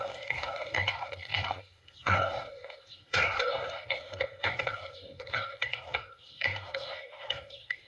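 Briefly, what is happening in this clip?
Spoon stirring yogurt in a ceramic bowl.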